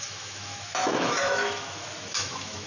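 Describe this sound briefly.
Sliced onions sizzling in oil in a kadai, stirred with a spatula that scrapes and knocks against the pan.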